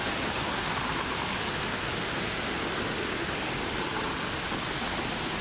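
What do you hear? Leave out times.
Falcon 9 first stage's nine Merlin engines during ascent, heard from the ground as a steady rushing noise that fades slowly as the rocket climbs.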